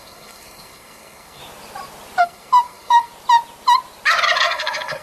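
Five short turkey yelps, about a third of a second apart, followed at once by a Rio Grande wild turkey gobbling for about a second.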